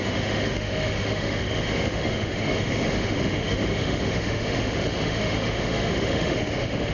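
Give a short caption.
Motorcycle engine running steadily while riding, under a constant rush of wind and road noise.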